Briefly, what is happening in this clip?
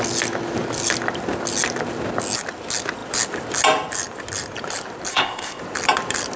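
Socket ratchet clicking in quick runs, again and again, as the drive shaft flange bolts are run down snug.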